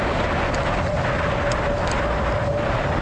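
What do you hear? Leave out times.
Wind rushing over an action camera's microphone as a road bicycle rides at about 44 km/h, with tyre and road noise beneath and a steady hum.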